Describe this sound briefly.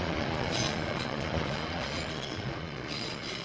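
KiwiRail freight train of container wagons rolling past: a steady rumble of steel wheels on rail, with thin high wheel-squeal tones and scattered metallic clanks.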